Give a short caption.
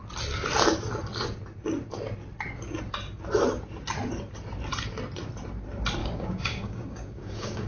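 Two people chewing and biting into roasted duck: irregular short smacking and clicking mouth sounds.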